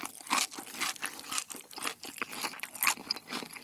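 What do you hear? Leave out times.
Close-up crunching and chewing of crispy honey-glazed fried chicken.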